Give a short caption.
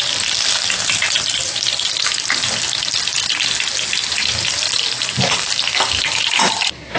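Breaded aji (horse mackerel) frying in a pan of hot oil.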